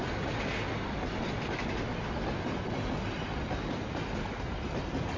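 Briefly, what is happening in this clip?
Continuous rumble and irregular clatter of a moving train.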